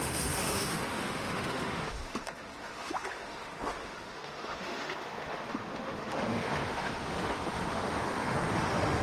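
Water washing and lapping at the shoreline, with wind noise on the microphone. The sound dips in the middle, where a few brief clicks sound, then builds again.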